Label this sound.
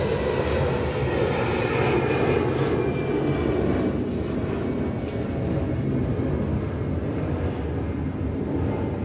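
engine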